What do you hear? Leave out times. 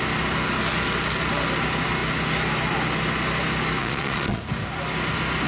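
Aerial fireworks.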